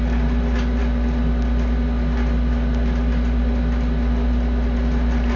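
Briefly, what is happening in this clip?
Steady low hum of constant pitch, with a few faint ticks.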